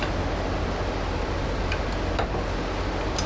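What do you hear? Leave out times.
Wood lathe running steadily with a low hum, with a few light clicks scattered through it.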